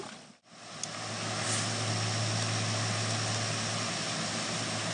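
A steady low hum like a motor running, with a thin, steady high whine above it. A single sharp click comes about a second in.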